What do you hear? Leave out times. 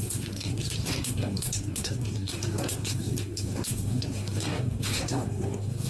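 Kittens eating wet cat food from plastic bowls: a steady run of small wet smacking and lapping clicks.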